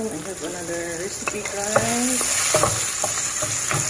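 Sliced onions, garlic and red chilli sizzling in hot oil in a nonstick pan, stirred with a wooden spatula that knocks and scrapes against the pan. The sizzle grows louder about two seconds in.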